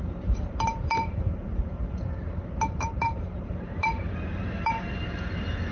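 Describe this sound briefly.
A metal spoon clinking against a ceramic pot while perlite is spooned onto the potting soil: about eight sharp, irregular clinks, each ringing briefly.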